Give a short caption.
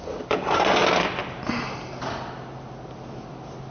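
Hand handling of coilover shock parts as the base is positioned on the shock body.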